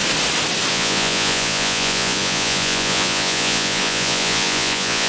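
Heavy rain and very high thunderstorm winds beating on a moving car, a steady dense hiss.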